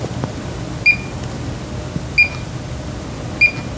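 Fluke 1587 FC insulation multimeter giving three short, high beeps about 1.3 s apart, one for each press of its range button, as the insulation test voltage is stepped up towards 1000 V.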